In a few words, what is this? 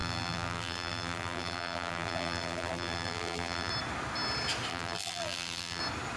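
reversing alarm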